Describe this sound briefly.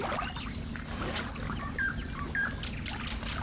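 Songbirds calling: scattered short, high whistled notes.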